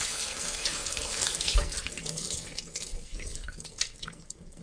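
Kitchen faucet running into a stainless-steel sink while hands are washed under the stream, with small splashes and clicks; the flow quietens near the end.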